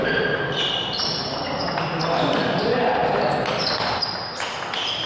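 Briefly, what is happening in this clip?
People talking throughout, over the sharp clicks of a table tennis ball struck by paddles and bouncing on the table during rallies.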